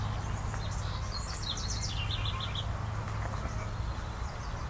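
A bird calling once, a short run of chirps about one and a half seconds in that steps down in pitch, over a steady low rumble.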